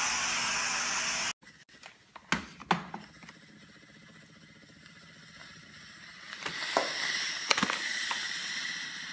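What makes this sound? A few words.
steam mop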